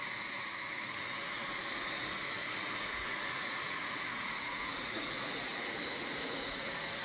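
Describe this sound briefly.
Bissell Lift-Off Deep Cleaner Pet upright carpet cleaner running steadily through a cleaning pass over carpet: a loud, even suction-motor noise with a high whine.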